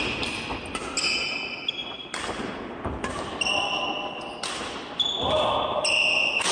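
Badminton doubles rally on an indoor court: rackets hit the shuttlecock with sharp smacks, and shoes squeak briefly on the court floor between shots. Voices rise near the end as the rally stops.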